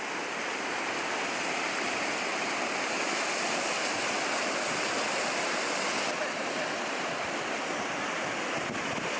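Steady, unbroken rush of flowing water, an even hiss with little bass and no distinct events.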